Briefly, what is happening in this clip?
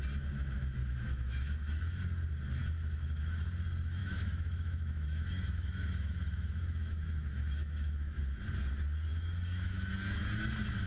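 1992 Polaris Indy Lite 340 snowmobile's two-stroke engine, idling with a steady low note.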